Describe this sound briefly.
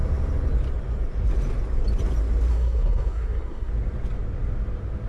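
Heavy, steady low rumble of a Volvo VNL860 semi truck's engine and drivetrain heard inside the cab as the truck drives slowly along a street.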